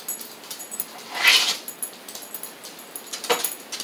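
Loose beads clicking and rattling faintly on a paper plate as fingers pick through them, with a short soft breathy swell about one and a half seconds in.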